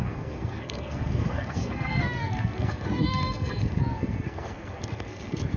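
Wind buffeting the microphone at the water's edge, a steady low rumble. Two high-pitched calls rise above it: a short falling one about two seconds in, and a longer one that rises and falls about a second later.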